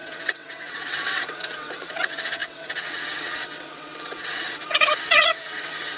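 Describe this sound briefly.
Electric drill running under load, boring down through a small metal mounting plate along a pilot hole.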